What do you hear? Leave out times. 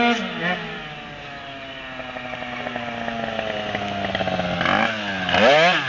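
Malaguti F12 scooter's tuned two-stroke engine.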